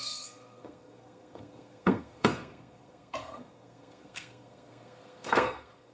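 Chef's knife knocking and clinking against the cutting board and enamelled cast-iron pot as garlic cloves go into the pot: about six separate sharp knocks. The loudest comes near the end, when the knife is laid down on the counter.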